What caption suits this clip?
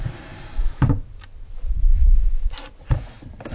Sound effects > Objects / House appliances
Wooden Drawer 12
open, wooden